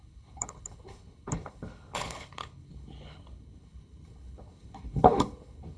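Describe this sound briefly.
Hands working a bundle of car-stereo harness wires close to the microphone: rustling, scraping and small clicks as wire ends are pinched and twisted.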